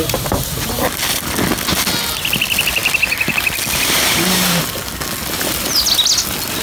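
Birds calling: a rapid trill of evenly spaced high notes, falling slightly in pitch, about two seconds in, then a few short high chirps near the end.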